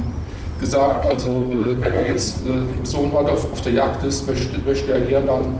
niederheimbach: burg sooneck - sooneck castle tour 1
guided tour through sooneck castle(1), atrium, guide (out of breath) begins his explanations of the castle's history
the city, the country & me: october 17, 2010